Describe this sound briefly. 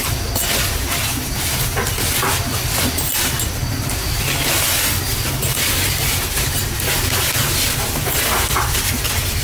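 Irregular crisp snaps and rustles of pumpkin vine shoots being broken off and gathered by hand among the leaves, over a steady low rumble.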